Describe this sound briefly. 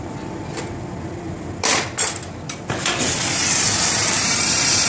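A few sharp clacks of metal glassworking tools.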